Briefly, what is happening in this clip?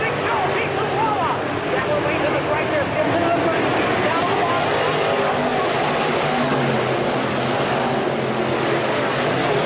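A pack of dirt-track Modified race cars with V8 engines running hard around the track, loud and continuous, their pitch rising and falling as they lift and accelerate through the turns.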